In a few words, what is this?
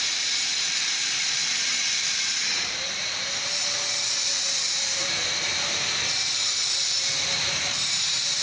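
machine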